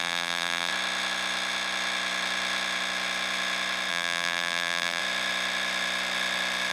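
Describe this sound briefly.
The battery-powered on-board air compressor of a Legend Air-A air monoshock running with a steady electric whine, pumping up the shock to raise the motorcycle's rear to full ride height.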